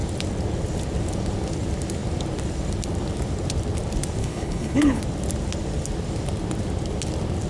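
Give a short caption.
Wood fire crackling in an open fire pit: scattered sharp pops and snaps over a steady low rumble.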